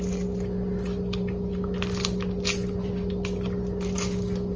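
Biting and chewing a frozen ice pop from its plastic sleeve: small crunches of ice scattered throughout, over a steady low hum.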